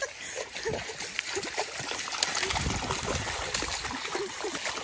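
Shallow creek water trickling over stones, with splashing from two miniature pinschers wading through it, and a low rumble about halfway through.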